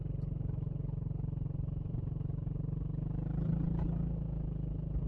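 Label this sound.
motorcycle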